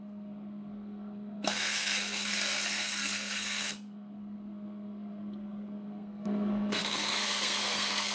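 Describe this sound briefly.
Wire-feed welder laying short welds on steel bumper parts.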